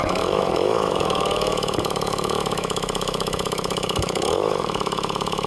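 Small two-stroke moped engine running while under way, a steady buzzing putter that swells briefly as the throttle opens about half a second in and again near the end. A couple of sharp clicks sound early on.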